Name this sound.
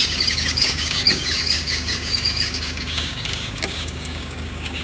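bird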